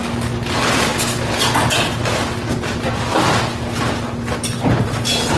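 Household handling noises: a plastic bag rustling, with scattered clicks and one sharp knock about three and a half seconds in.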